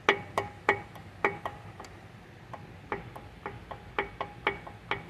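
About seventeen sharp metallic clacks, uneven and ringing briefly: a Ford Escape EcoBoost connecting rod being rocked by hand on its crankshaft journal with the oil pan off. The free play it knocks through is the sign of a rod bearing that is completely worn away.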